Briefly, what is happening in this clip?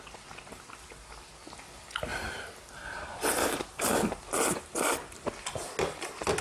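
Close-miked eating: quiet chewing and small mouth clicks.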